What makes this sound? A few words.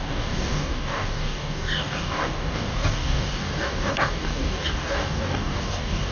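cockatiel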